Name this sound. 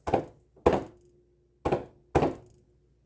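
hammer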